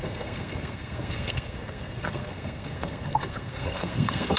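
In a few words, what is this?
boat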